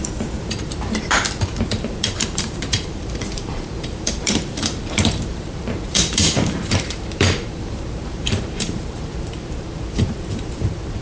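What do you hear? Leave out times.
Scattered light clicks and taps of hands handling a small quadcopter frame and setting screws into its arms.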